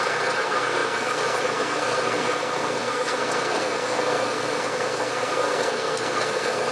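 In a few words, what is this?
milling machine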